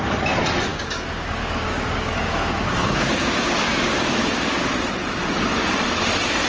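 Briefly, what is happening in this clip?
Bin-washing truck's high-pressure wash jets (280 bar from an HF25 pump) spraying out of its open wash chamber.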